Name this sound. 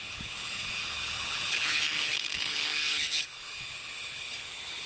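rotary tool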